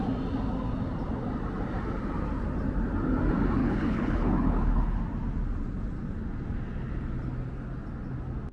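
Road traffic: vehicles running past, swelling louder about three to five seconds in and then easing off, cut off suddenly near the end.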